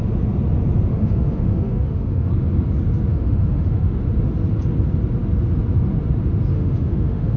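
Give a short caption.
Steady low rumble inside an Airbus A350-900 cabin on descent, from the Rolls-Royce Trent XWB engines and airflow.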